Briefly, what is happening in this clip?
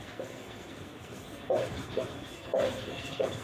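Marker pen writing on a whiteboard.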